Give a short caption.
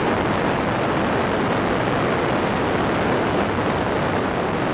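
Airborne weight-shift microlight trike in level flight: a steady rush of wind over the wing-mounted microphone mixed with the drone of its pusher-propeller engine, unchanging throughout.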